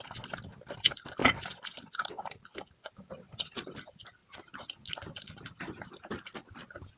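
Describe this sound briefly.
Chewing and small wet mouth clicks of a person eating rice and greens, with light taps of chopsticks against a ceramic rice bowl.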